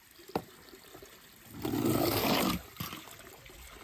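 A sharp click, then about a second later a short rush and splash of water lasting about a second.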